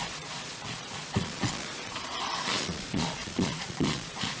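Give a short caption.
Paintbrush stroking and dabbing acrylic paint onto canvas: faint, irregular scratchy strokes.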